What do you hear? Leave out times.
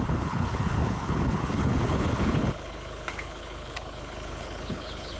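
Wind buffeting the microphone over the running noise of a moving vehicle.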